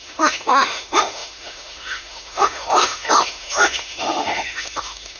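A series of short, harsh, bark-like animal calls: three about half a second in and four more around two and a half to three and a half seconds in, then a brief buzzy call and one last call near the end.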